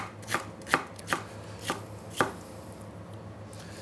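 Chef's knife slicing napa cabbage stalk into strips on a wooden cutting board: about six sharp knife strikes on the board, roughly two a second, stopping about two and a half seconds in.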